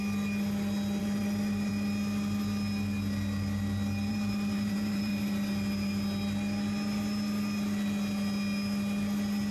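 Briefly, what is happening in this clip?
Helicopter engine and rotor heard from inside the cabin during lift-off and climb-out: a loud steady drone with a strong low hum and thin high whines.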